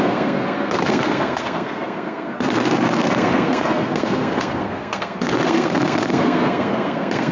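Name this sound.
fireworks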